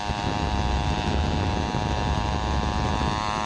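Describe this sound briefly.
An 80cc two-stroke motorized-bicycle engine (Zeda PK80 kit) running under load as the bike is ridden.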